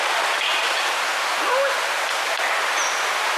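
A single short animal call, rising then levelling off, about one and a half seconds in, over a steady forest hiss, with a few faint clicks later.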